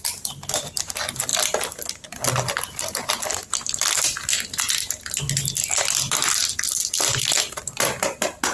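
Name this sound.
snack wrapper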